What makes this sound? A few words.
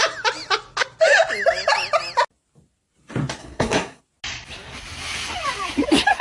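laughter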